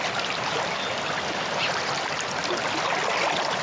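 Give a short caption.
Water of a small stream or falls trickling and splashing steadily, with many small splashes throughout.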